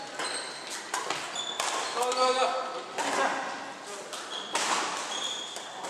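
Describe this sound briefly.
Badminton rackets striking a shuttlecock in a doubles rally, sharp hits ringing in a large hall, with shoes squeaking on the court floor.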